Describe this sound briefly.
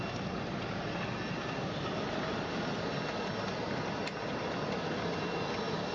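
Steady running noise of fish-washing machinery.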